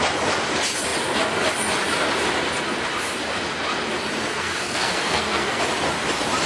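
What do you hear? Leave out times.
Freight train of open-top hopper and gondola cars rolling steadily past, steel wheels rumbling and clicking over rail joints.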